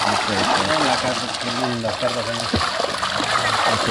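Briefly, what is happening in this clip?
Water splashing and sloshing as a weighted fish net is hauled up a pond's sloping bank.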